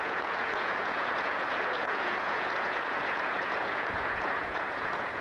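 Audience applauding, a steady dense clapping that dies away at the very end.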